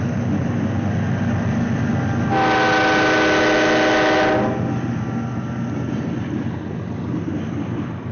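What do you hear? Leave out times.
CSX GE C40-8W (Dash 8-40CW) diesel locomotives with their 16-cylinder engines pulling a freight train toward and past the listener, the low engine rumble growing steadily louder.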